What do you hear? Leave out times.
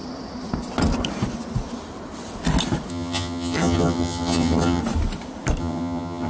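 Irregular clicks, knocks and rattles of hard plastic as a screwdriver pries the vent valve out of a used EVAP charcoal canister, the canister and tools knocking on a plastic bin lid.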